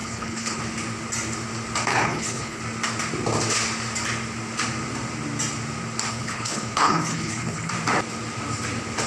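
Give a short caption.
Kitchen clatter.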